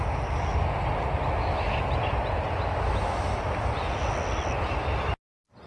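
Steady outdoor background noise, heaviest in the low end, with a few faint, short, high chirps like small birds. It cuts out abruptly about five and a half seconds in and comes back much quieter.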